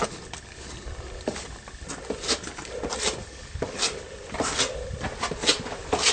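Footsteps scuffing and crunching on a gritty stone floor, roughly two a second and uneven, over a low rumble.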